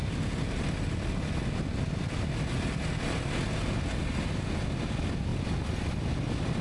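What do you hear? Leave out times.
Motorcycle running at a steady road speed, its engine blended with heavy wind noise on the microphone.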